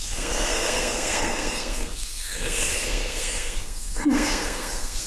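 Hands slick with coconut oil rubbing and sliding close to the microphones, a soft wet swishing with brief pauses, and a short, louder squeak a little after four seconds in.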